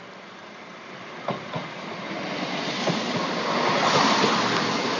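London Midland Class 170 Turbostar diesel multiple unit approaching and passing at speed. A rising rush of wheel and engine noise grows loudest from about four seconds in, with a couple of sharp clicks about one and a half seconds in.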